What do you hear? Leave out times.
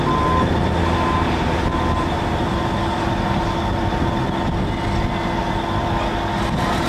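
Caterpillar 631E wheel tractor scraper's diesel engine running under load as the machine drives, with a steady mechanical whine over the engine noise.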